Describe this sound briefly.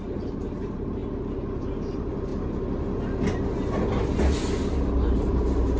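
Interior rumble of a New Flyer D40LF transit bus with its Cummins ISL inline-six diesel, growing steadily louder as the bus pulls away and gathers speed.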